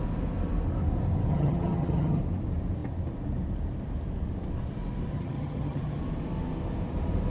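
A car driving on a winding road: a steady low rumble of engine and road noise.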